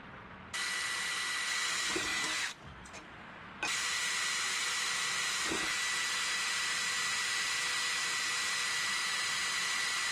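Cordless drill running at speed, boring holes through the corners of a thin metal sprocket guard plate: a short run of about two seconds that winds down, a pause, then a longer steady run with a high whine.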